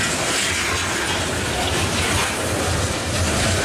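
Coal train's open-top hopper cars rolling past at close range: steady, loud noise of steel wheels on the rails.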